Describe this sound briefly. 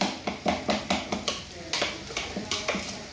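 Metal spoon stirring sliced onions in marinade in a glass bowl: quick, repeated clinks and scrapes of the spoon against the glass.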